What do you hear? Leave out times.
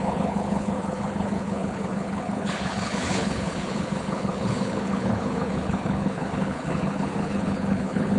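Custom Pontiac Fiero's engine idling steadily, a constant even hum.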